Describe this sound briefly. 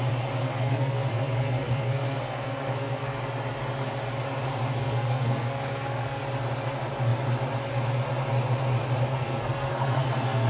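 Steady mechanical running noise with a strong low hum, unchanging throughout.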